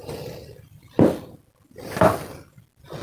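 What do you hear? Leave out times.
Crisp fried papad breaking and crumbling in the fingers, close to the microphone.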